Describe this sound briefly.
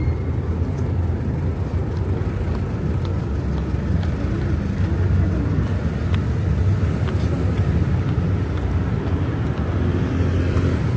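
Street traffic: a steady low rumble of passing vehicles.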